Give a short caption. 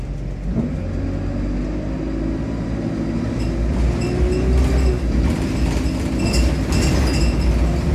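Diesel engine of an Alexander Dennis Enviro200 single-deck bus heard from inside the saloon, with a heavy low rumble.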